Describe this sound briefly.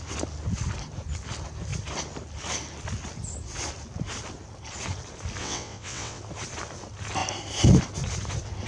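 Footsteps of a person walking over dry grass and a trail.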